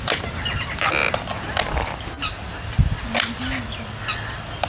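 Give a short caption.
Knife chopping green beans on a plastic cutting board: irregular sharp taps.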